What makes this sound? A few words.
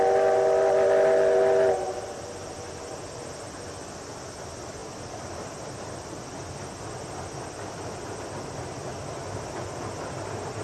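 steam train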